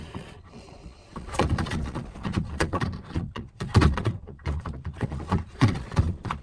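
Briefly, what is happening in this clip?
Plastic centre-console trim and the gear-selector unit of a BMW X5 E70 being handled and pried with a screwdriver: irregular clicks, knocks and rattles.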